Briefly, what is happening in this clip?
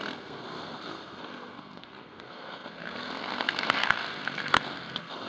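Yamaha motocross bike's engine heard close up from the rider's helmet, revving up in rising sweeps under full throttle and dropping back when the throttle is rolled off, again and again around a dirt track.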